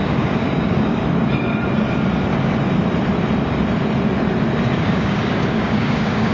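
Tram running along its rails: a steady low rumble of wheels and running gear, heard from inside a moving car, with a faint whine briefly about one and a half seconds in.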